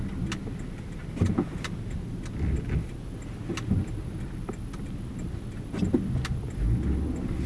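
Car driving on a snow-covered street, heard from inside the cabin: a low engine and tyre rumble with scattered light clicks and rattles.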